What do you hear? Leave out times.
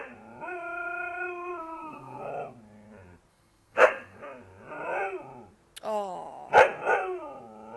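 Siberian husky 'talking': a string of howl-like calls that rise and fall in pitch.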